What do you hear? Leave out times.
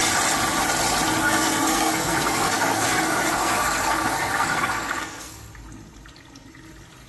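American Standard toilet flushing.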